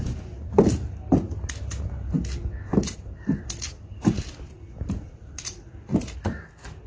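Bunches of bananas being handled and set down into a cardboard box: a dozen or so irregular knocks and rustles.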